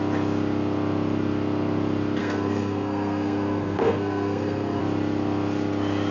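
Steady electrical hum with several even tones, and a single sharp knock about three and a half seconds in as a utensil or object is handled on the kitchen worktop.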